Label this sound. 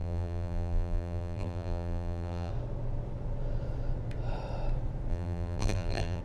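spoon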